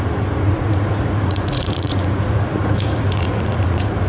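Tin cry: a bar of pure tin being bent, its crystals inside crackling. The sound comes as faint, crisp crackles in two short spells, about one and a half seconds in and again around three seconds in.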